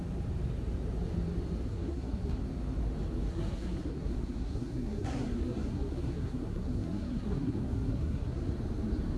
Estr. dos Índios - Bairro do Limoeiro, Arujá - SP, 07432-575, Brasil - Paisagem Sonora para projeto interdisciplinar de captação de áudio e trilha sonora
Áudio captado com intuito de compor um paisagem sonora de um cena sonorizada em aula.
Por ter sido captado em Arujá uma cidade com cerca de 85.000 mil habitantes nos traz o silêncio e a calmaria de uma cidade de interior, diferente da quantidade massiva de sons presentes na cidade de São Paulo durante todo o dia, no áudio o que nós recorda que estamos em uma metrópole são os sons de aviões, e carros ao longe passando na estrada, podemos ouvir também o latido constante de um cachorro em certos momento e pessoas fazendo suas tarefas diárias.
- Bairro do Limoeiro, Arujá - SP, Brazil, April 2019